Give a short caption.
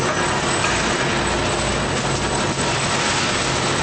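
Green bean packing-line machinery running: the conveyors, their gear motors and the pouch bag filler make a steady, loud mechanical noise with a low hum and a thin, steady high whine.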